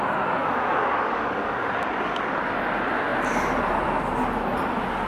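Steady street noise of passing traffic, with a low rumble that swells about halfway through.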